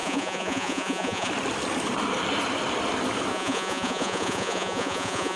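Mountain stream rushing over and between boulders, a steady flow of water.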